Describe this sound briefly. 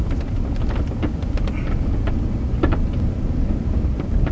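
Truck driving on a rough dirt track, heard from inside the cab: a steady low rumble of engine and tyres, with frequent small clicks and knocks over it.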